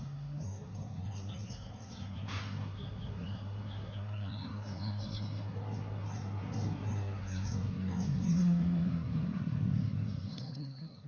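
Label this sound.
birds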